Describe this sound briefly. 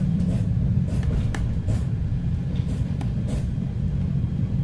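A boat's engine drones steadily, heard from inside the wheelhouse. Scattered sharp ticks and taps sound over it.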